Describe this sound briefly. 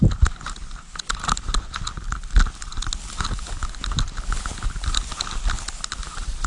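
Wind rumble and handling noise on a hand-held action camera: irregular knocks, clicks and rustling, with a few sharper knocks.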